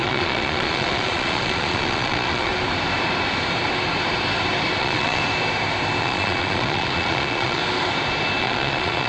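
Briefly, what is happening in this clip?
Boeing 747-400 freighter's four turbofan engines at taxi power: a steady jet roar with a high, even whine.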